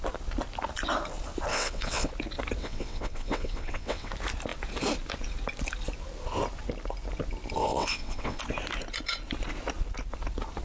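Close-miked eating sounds: biting and chewing food, with many quick wet mouth clicks and smacks throughout, over a steady low hum.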